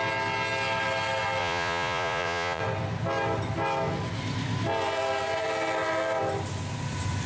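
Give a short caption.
A CSX freight train's locomotive horn sounds two long blasts, one short and one long, the standard grade-crossing signal, over the diesel engines' rumble.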